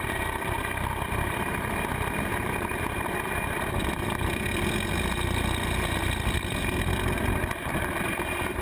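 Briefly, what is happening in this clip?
Kubota tractor engine running steadily while driving a rotary cutter (bush hog) through its PTO shaft, mowing pasture grass: a continuous engine-and-cutter drone.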